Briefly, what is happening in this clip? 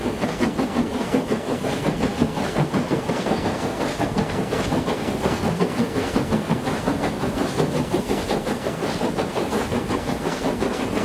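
Steam tank locomotive working up a gradient, heard from beside its cab: a steady run of quick, regular exhaust beats with the clatter of the wheels on the rails.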